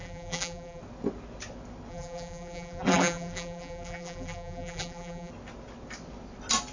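Chopsticks and spoons clinking and tapping against bowls and a frying pan at a meal. Scattered light clicks, with one sharp clack about two and a half seconds in and two more near the end.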